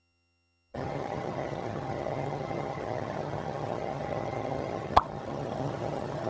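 Steady treadmill motor and belt noise, starting about half a second in, with a single sharp click about four and a half seconds in.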